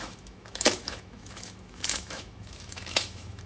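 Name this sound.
slime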